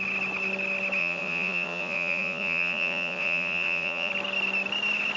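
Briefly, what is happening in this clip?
Twin 1806 brushless motors of an RC park flyer, heard from the onboard camera, running with a high steady whine and a low pulsing hum.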